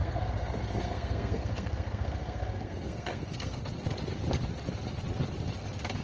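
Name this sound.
motorcycle engine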